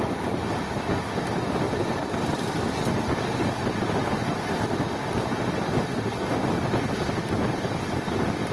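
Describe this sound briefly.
Express passenger train running at speed, heard from inside a coach: a loud, steady rumble of the wheels on the rails.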